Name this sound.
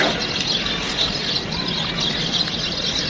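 ambient noise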